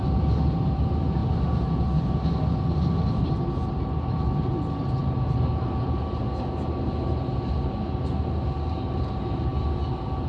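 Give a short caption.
Interior sound of a KiHa 187 series diesel railcar running at speed: a steady low rumble of diesel engine and running gear.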